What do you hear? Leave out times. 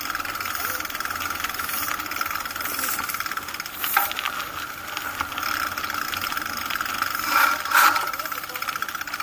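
Riding noise from a bicycle on a rough, slushy park path: rattling and a steady high hum.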